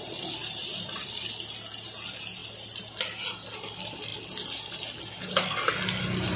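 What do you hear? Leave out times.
Pork slices sizzling in hot oil in a steel wok, a steady hiss, with a metal ladle scraping and clicking against the wok now and then as the pieces are turned.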